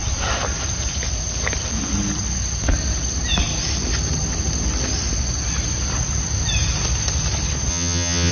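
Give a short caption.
Forest ambience: a steady high insect drone over a constant low rumble.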